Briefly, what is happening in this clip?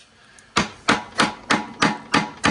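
Hand tools worked against the copper windings of a large generator stator: scraping and a few metal clinks.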